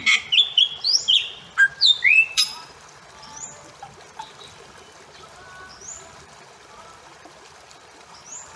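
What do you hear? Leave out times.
Bali myna calling.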